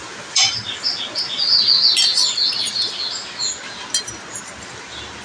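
A quick run of high, repeated chirps lasting about three seconds, from a young Indian palm squirrel. A sharp click about half a second in is the loudest moment.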